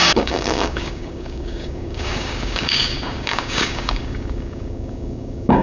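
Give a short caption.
A ratchet wrench tightening bolts on a steel swing-out spare tire carrier.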